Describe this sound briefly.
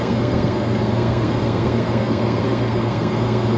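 Steady cockpit noise of a Beriev Be-200 amphibious jet in flight: the even drone of its two turbofan engines and the rush of air, with a constant low hum underneath, heard from inside the cockpit as it descends over the sea.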